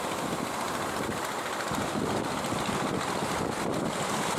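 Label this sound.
wind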